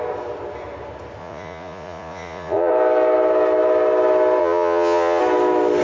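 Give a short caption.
Amtrak passenger train's locomotive horn sounding a short blast.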